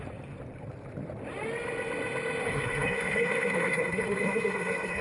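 Underwater diving scooter's electric motor and propeller whining, heard underwater. The whine fades out at the start, rises back up about one and a half seconds in and holds steady, dipping briefly once later on.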